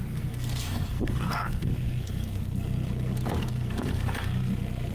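Red plastic bucket scooped through the lake surface and lifted aboard with water sloshing, then a few sharp knocks as it is set down against the boat. A steady low hum runs underneath.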